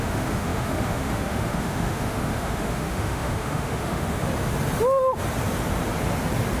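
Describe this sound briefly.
Steady loud rush of churning whitewater pouring through a river standing wave.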